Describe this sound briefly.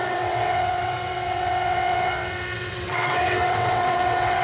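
CNC router spindle milling a brass plate with a small end mill: a steady, high-pitched cutting whine over the motor's hum.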